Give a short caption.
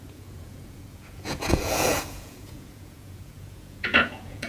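Hand cross-stitching.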